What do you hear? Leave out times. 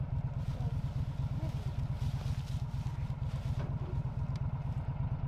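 Small off-road vehicle engine idling steadily close by, with a few light knocks as a deer carcass is loaded onto it.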